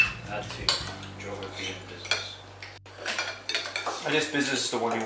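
Metal forks and spoons clinking and scraping on ceramic dinner plates as several people eat, with brief low conversation at the table.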